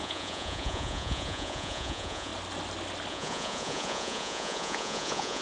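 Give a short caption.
Stream water running steadily, a continuous rushing and trickling, with low rumbles of wind on the microphone underneath. The sound changes character abruptly a few times.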